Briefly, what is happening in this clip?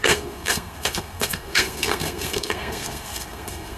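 A tarot deck being shuffled by hand.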